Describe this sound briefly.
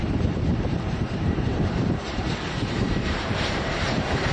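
Airbus A350's two Rolls-Royce Trent XWB jet engines running steadily as the airliner rolls down the runway, with wind buffeting the microphone.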